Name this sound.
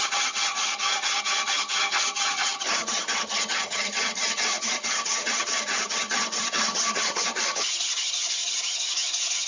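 sandpaper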